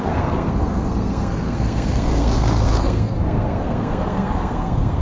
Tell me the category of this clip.
Sound effects > Vehicles